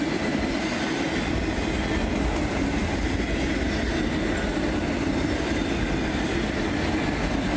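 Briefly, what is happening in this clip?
A freight train of empty autorack cars rolling past, a steady rumble and rattle of steel wheels on the rails and the cars' bodies.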